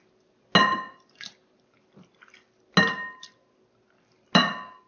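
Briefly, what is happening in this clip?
Glass bowls clinking together several times, each clink ringing briefly, as cubed whitefish is tipped from one glass bowl into another holding salt-water brine.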